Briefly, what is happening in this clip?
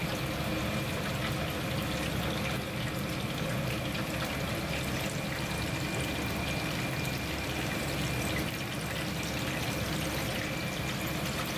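Pieces of grouper deep-frying in hot oil: a steady bubbling sizzle.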